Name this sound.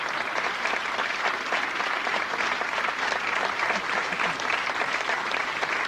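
audience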